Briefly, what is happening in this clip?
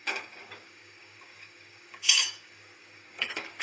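Small aluminium tadka pan and its wire handle clinking and knocking against the gas stove's pan support: a few separate metal clinks.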